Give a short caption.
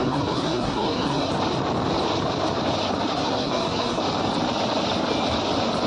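Helicopter hovering low overhead: loud, steady rotor and turbine noise.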